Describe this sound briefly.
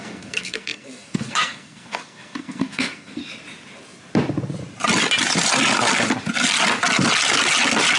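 Plastic spoon stirring and scraping gritty ground chili around an aluminium bowl. First a few light taps and clinks.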